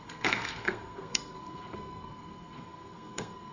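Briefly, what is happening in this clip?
Small plastic clicks of a handheld RF remote key fob being handled and its buttons pressed.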